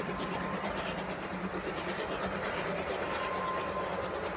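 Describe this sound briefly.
Narrow-gauge train running on the Welsh Highland Railway, a steady rumble with the wheels clicking over the rail joints.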